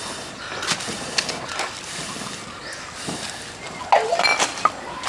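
Split firewood sticks knocking and clacking together as they are set over a small fire, with rustling of dry leaves. A louder cluster of sharp knocks comes about four seconds in.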